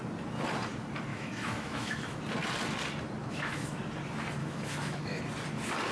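Plastic bag rustling and crinkling in short bursts as gear is handled and pulled out of it, loudest near the end.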